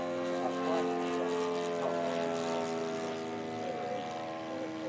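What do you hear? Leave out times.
Radio-controlled P-51 Mustang model's O.S. 95 engine and propeller running at steady high throttle in flight, an even buzzing note that wavers only slightly in pitch as the plane moves overhead.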